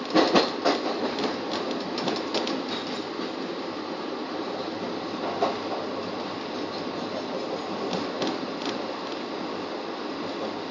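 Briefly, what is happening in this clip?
Express passenger train running, heard from inside the coach.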